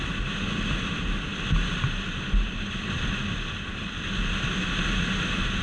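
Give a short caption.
Motorcycle engine running at road speed, with wind and road noise.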